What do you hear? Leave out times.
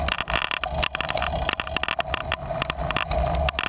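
Bicycle riding over a rough dirt-and-grass track: a dense, continuous clatter of knocks and rattles over steady tyre noise, with a steady hum underneath.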